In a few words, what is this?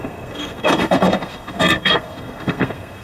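bar clamp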